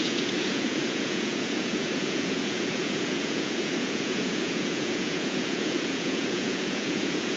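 Steady, even hiss with no distinct sounds in it: the self-noise of a trail camera's microphone.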